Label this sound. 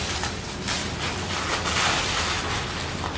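fabric cap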